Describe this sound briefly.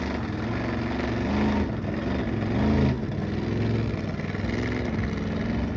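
Monster truck engine running and revving in repeated bursts.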